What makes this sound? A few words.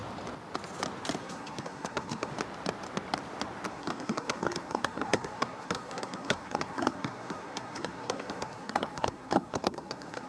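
hammer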